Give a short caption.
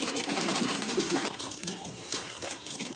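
Water splashing and sloshing as tomatoes and shallots are tipped into a large pot of water and stirred by hand to wash them.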